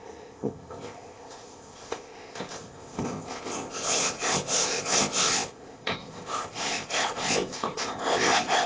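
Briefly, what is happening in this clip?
Hand files rasping across a small metal part clamped in a bench vise, taking the corners off.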